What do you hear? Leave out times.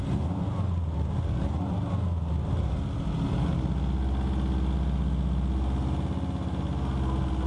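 Freshly rebuilt Subaru GC8 Impreza flat-four engine running in the car, mostly at idle, its note shifting a few times along the way.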